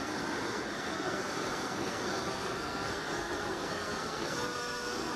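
Electric motor and propeller of a HobbyZone Delta Ray RC plane whining in flight, heard from the onboard camera with a rush of air noise. The pitch sits lower early on and climbs back up about four and a half seconds in, as the throttle is opened again.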